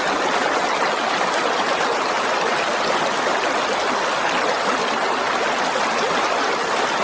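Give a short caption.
River water rushing steadily, an even flowing noise that neither rises nor falls.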